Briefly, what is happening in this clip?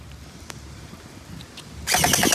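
Electric gel blaster firing on full auto in rapid bursts.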